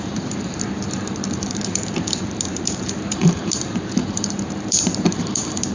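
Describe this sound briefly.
Fingers pressing and handling a jelly fried-egg toy in a small plastic pan: faint scattered clicks, light taps and soft squishes.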